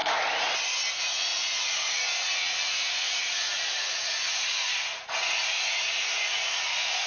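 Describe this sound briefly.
Metal-cutting chop saw slicing through steel stock for battery-rack legs. The motor comes up with a slight rising whine.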